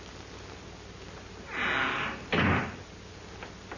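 A door slams shut about two and a half seconds in, a single sharp bang, just after a brief rushing noise.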